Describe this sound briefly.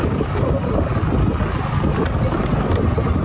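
Honda Dio scooter riding along a dirt road, its small engine running under a steady, loud rumble of wind buffeting the microphone.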